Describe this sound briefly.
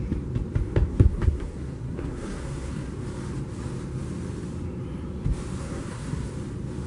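Stiff scrub brush on carpet.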